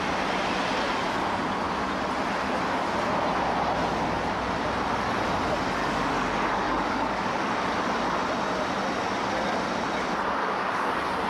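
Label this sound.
road traffic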